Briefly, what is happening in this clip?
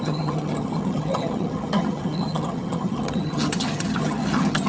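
Kinetico 3-Man Clock Junior kinetic clock running: a steady low motor hum under scratchy clicking and rattling from its moving parts.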